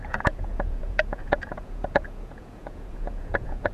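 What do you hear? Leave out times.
Underwater handling noise of a speargun and a speared pike: a run of sharp clicks and knocks over a low water rumble.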